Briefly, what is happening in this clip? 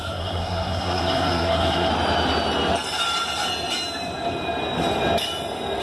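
Two coupled WDG4 diesel-electric locomotives (EMD GT46MAC type) running light past at close range.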